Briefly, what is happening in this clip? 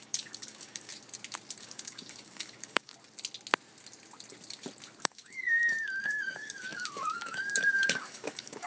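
Meltwater dripping off a roof: a scatter of sharp drip taps throughout, a few louder single ones.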